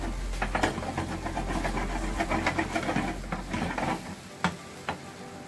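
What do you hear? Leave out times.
Prawns and mixed vegetables sizzling as they stir-fry in a non-stick wok, with a wooden spatula scraping and knocking against the pan in irregular clicks.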